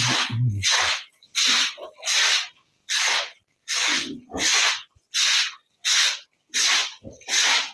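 Broom sweeping a wet concrete pig-pen floor in a steady rhythm of swishing strokes, about four every three seconds, while the pen is being cleaned.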